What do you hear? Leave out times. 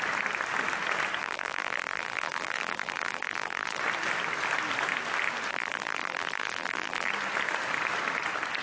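Theatre audience applauding steadily: a dense, even mass of hand claps.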